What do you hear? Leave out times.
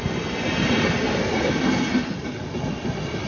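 Alpen Express passenger coaches rolling past at speed, their wheels clattering over rail joints.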